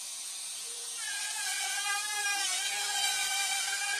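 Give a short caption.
Handheld wood router with a bearing-guided pattern (copy) bit running and cutting along a template.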